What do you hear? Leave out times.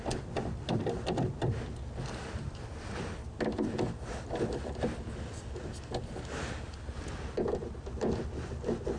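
A screwdriver backing out the screws that hold a factory car-door speaker: faint scattered clicks, scrapes and taps of metal on the screws and the speaker's plastic frame.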